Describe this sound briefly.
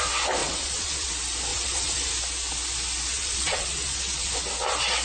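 Diced potatoes sizzling steadily as they fry in vegetable oil in a pan, with a handful of sharp knife knocks on a wooden cutting board as a red bell pepper and a tomato are diced.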